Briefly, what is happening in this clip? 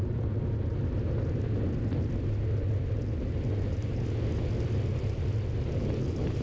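Wind rushing over a body-mounted onboard camera on an electric streamliner under way across salt flats.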